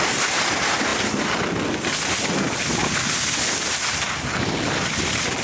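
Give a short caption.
Wind buffeting the microphone of a camera carried by a downhill skier, with the hiss and scrape of skis on packed snow; the rushing rises and falls unevenly.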